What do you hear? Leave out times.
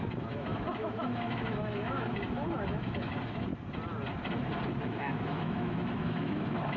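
People talking aboard a street cable car, over a steady low hum from the car and its track.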